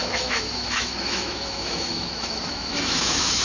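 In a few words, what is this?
maize kernels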